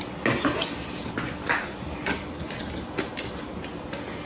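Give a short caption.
Irregular clicks and knocks of hard 3D-printed plastic parts being handled and set down on a tabletop, with bearing-fitted plastic gears clicking into place on a plastic frame plate.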